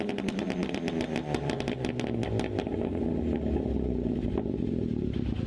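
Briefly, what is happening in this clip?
Hyundai Veloster Turbo's 1.6-litre turbocharged four-cylinder idling through a 3-inch Nth Degree turbo-back exhaust with a high-flow catalytic converter.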